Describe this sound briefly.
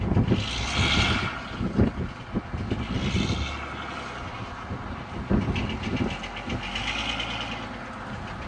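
City bus diesel engine running as the bus drives slowly along a muddy field track.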